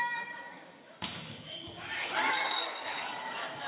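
A single sharp smack of a volleyball about a second in, ringing in the large hall, followed by shouting and cheering from players and spectators.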